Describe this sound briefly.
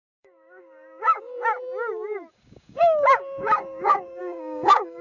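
Irish wolfhound howling together with a man imitating a wolf howl: long held notes with quick up-and-down wavers over them, in three bouts.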